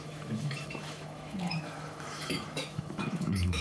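Cutlery clicking and clinking against a plate, with close-up chewing while food is tasted. A brief low mouth sound, an appreciative "mm", comes near the end.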